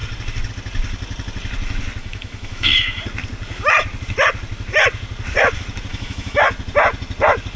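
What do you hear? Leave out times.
ATV engine running.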